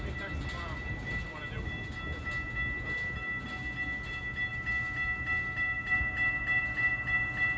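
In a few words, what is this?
train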